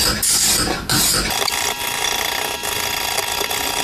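Lansky sharpening system's medium hone stone drawn along a knife edge in two rasping strokes, followed by a single sharp click and then a faint steady hum.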